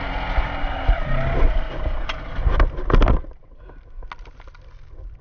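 Dirt bike engine running under throttle, then several hard knocks and thuds as the bike crashes, the engine sound cutting off abruptly about three seconds in; after that only faint low sounds remain.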